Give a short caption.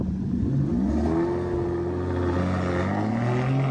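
Aston Martin sports car engines at a race circuit.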